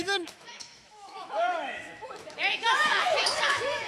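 Shouting voices from spectators and players at a youth basketball game, with a short lull about a second in.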